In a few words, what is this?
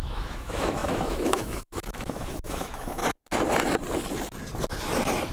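snowboard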